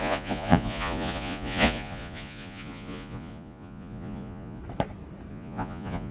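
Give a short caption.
Plastic shrink wrap on a sealed trading-card box being slit with a box cutter and torn off, crinkling and crackling, with scattered clicks and scratches as the box is handled and opened.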